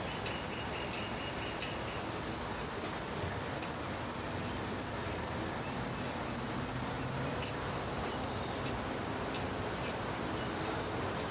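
Insect chorus: a steady, high-pitched trill that runs on without a break.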